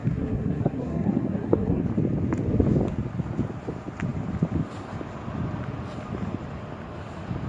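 Wind buffeting the microphone: a low, uneven rumble that swells about two and a half seconds in and eases off through the second half.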